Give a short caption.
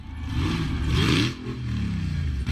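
Rock bouncer buggy's engine revving hard, its pitch rising and falling several times as it claws up a steep muddy bank, with some clatter.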